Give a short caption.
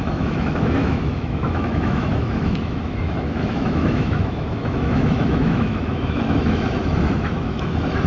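A long string of autorack freight cars rolling past close by: a steady rumble of wheels on rail with a running clickety-clack of wheel clicks.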